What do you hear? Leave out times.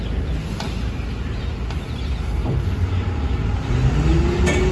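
Diesel engine of a tipper truck running as it drives slowly over dirt ground, a low steady rumble.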